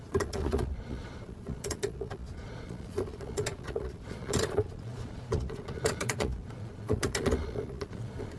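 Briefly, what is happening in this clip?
Irregular light clicks, taps and scrapes of a small metal clamp, its screw and a hand tool as a heater control cable clamp is worked into place. The clamp is stubborn to fit.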